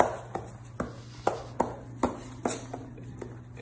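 Repeated sharp knocks, about two a second at an uneven pace, becoming sparser in the last second.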